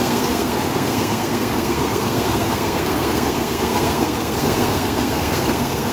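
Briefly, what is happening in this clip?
A 15 kg top-loading washing machine on its spin cycle, the empty basket whirling at speed with a steady rumble and rattle.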